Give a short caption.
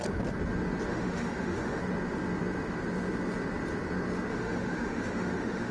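A steady mechanical hum with a few fixed tones, like a fan or air conditioner running, under occasional light snips of barber's scissors cutting hair.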